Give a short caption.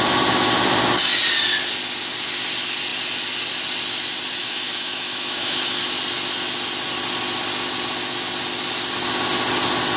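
CNC plasma cutter's torch cutting steel sheet: a loud, steady hiss of the plasma arc and gas.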